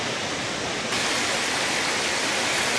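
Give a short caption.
River water rushing over rocks in rapids, a steady wash of noise.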